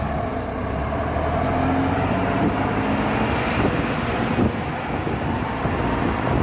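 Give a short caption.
T-150K wheeled tractor's diesel engine running hard under load as it hauls two trailers past close by, loud and steady, with a faint whine over the engine.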